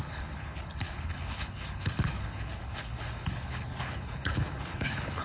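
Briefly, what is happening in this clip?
A volleyball being hit during a rally: a string of about ten sharp slaps of hands and forearms on the ball, irregularly spaced.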